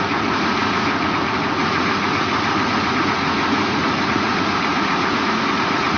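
Steady background hum and hiss with a thin, high, steady whine: room tone, with no speech.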